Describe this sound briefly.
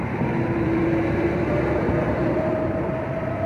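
Federal Signal 2001 outdoor warning sirens starting up in the distance.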